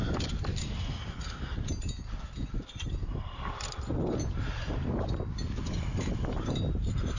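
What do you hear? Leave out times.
A climber moving up sandstone: climbing gear clinking and the hands and shoes knocking and scuffing on the rock, in irregular short clicks throughout. Under it runs a steady low rumbling noise on the head-mounted microphone.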